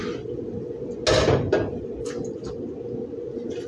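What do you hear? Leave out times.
A serving spoon scrapes and knocks against a cooking pot as stew is scooped out into a bowl, with a few sharp clinks.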